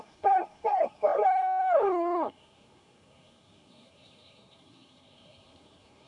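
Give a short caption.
Tube-style owl locator call imitating a barred owl, blown by a hunter: four short hoots.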